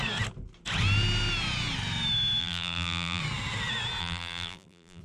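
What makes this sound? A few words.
drill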